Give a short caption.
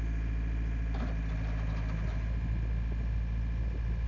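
2007 Takeuchi TL130 tracked skid steer's diesel engine running steadily while the machine is driven.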